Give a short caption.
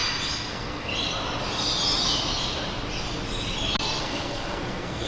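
Many birds calling and chirping inside a large indoor aviary: a dense, overlapping chorus of high-pitched calls over a steady background noise.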